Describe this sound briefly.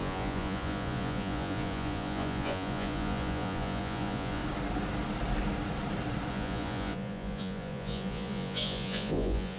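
Chopped banana stem pith bubbling and sizzling in a wok as its water boils off.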